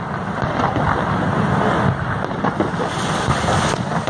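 Fireworks display: sharp bangs of bursting aerial shells at irregular intervals, about five in all, the loudest near the end, over a steady background crackle.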